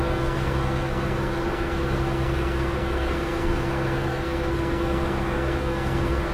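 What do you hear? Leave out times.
Open car ferry's engines running steadily under way.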